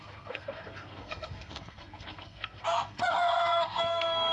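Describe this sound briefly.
A flock of desi chickens clucking.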